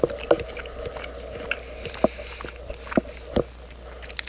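A person chewing a bite of bread with hot sauce, close to a headset microphone: irregular wet mouth clicks and smacks, the loudest about half a second in and a quick run of them near the end.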